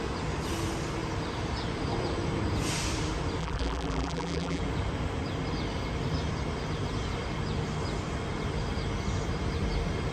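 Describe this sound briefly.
C151A MRT train pulling into the platform and slowing to a stop.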